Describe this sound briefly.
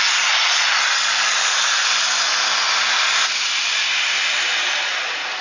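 Light Pro Stock pulling tractor's turbocharged diesel engine running flat out under load, loud and harsh.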